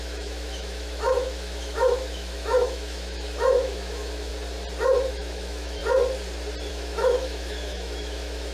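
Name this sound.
dog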